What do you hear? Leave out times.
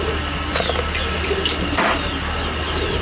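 Stone hand-grinder, a round grinding stone rubbed over a flat stone slab to crush dry seeds, making quick rough rasping strokes.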